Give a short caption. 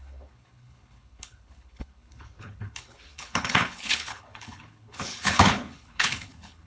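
Kraft pattern paper being handled and cut on a table.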